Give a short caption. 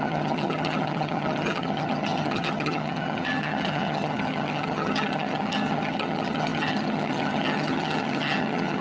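Compact track loader's diesel engine running steadily as it pulls a landscape rake through loose soil, with scattered clicks and rattles throughout.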